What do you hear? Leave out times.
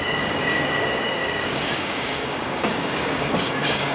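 Freight train of multi-level autorack cars rolling past at close range, with a continuous rumble and clatter of steel wheels on rail.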